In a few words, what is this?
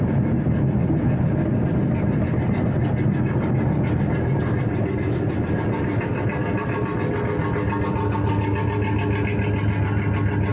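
diesel engine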